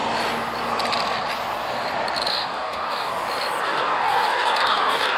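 Aerosol spray paint can hissing in a series of short bursts as paint is sprayed onto a wall.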